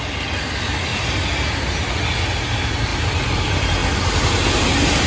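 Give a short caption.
Florida East Coast freight train's autorack and intermodal cars rolling past on the rails.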